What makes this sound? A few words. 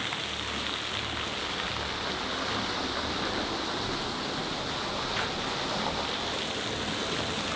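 waterfall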